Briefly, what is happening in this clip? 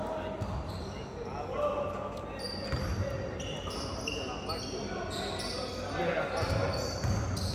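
Basketball game on a hardwood court in an echoing gym: the ball bouncing, with short high-pitched sneaker squeaks scattered throughout as players run and cut.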